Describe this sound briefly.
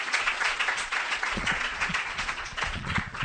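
Audience applauding.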